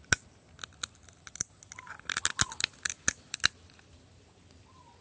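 A small hard-shelled nut being bitten and cracked open with the teeth: a run of sharp cracks and crunches, thickest from about two to three and a half seconds in.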